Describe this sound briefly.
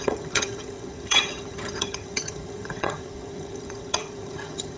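Steel knife and fork clinking and scraping against a ceramic plate while cutting roast meat: a scattering of short clinks and taps.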